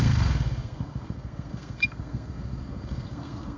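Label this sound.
motor vehicle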